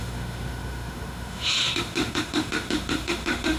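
A plastic product bottle being banged repeatedly upside down to work out the last of a nearly empty curl and style milk: after a quiet first half and a short hiss, a rapid run of sharp knocks, about six a second.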